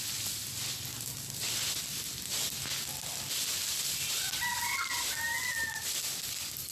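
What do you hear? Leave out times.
Dry leaves and brush burning, crackling steadily.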